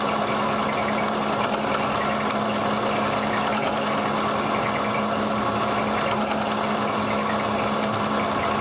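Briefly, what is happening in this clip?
Milling machine spindle running steadily under load as a twist drill bores into a metal chuck backing plate, a constant machine drone with a strong low tone.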